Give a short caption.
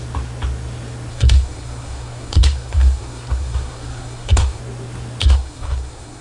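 Computer keyboard key presses and mouse clicks.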